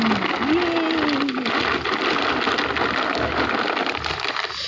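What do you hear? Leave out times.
Potting soil pouring out of a bag onto a garden bed: a dense, gritty rustle full of small crackles as the soil lands and shifts.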